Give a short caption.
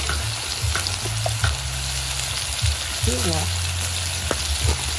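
Pieces of snakehead fish sizzling in hot oil in a clay pot.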